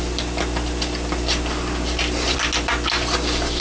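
Small plastic and metal clicks and taps as a Fujifilm X-T2 body and its vertical power booster grip are handled and fitted together. The clicks are sparse at first and come more often in the second half, over a steady low electrical hum.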